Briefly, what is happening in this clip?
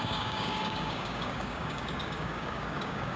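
HO scale model train running along the track, a steady rumble and rattle of its wheels on the rails with the hum of its motor.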